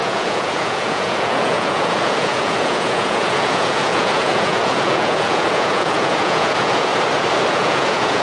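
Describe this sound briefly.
Continuous rushing roar of a large rockslide, rock and debris pouring down the slope.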